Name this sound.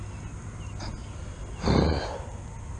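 sigh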